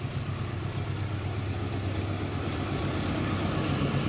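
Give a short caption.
Diesel-hauled passenger train passing close by.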